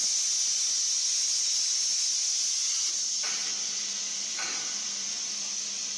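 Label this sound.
plasma cutter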